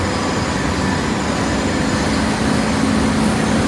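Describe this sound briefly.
TCM fully automatic horizontal hydraulic baler running: a steady machine hum with a few faint whining tones that come and go.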